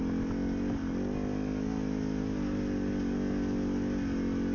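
Off-road vehicle engine running steadily on a trail ride, close and loud, its pitch stepping up slightly about a second in and dipping briefly near the end with the throttle.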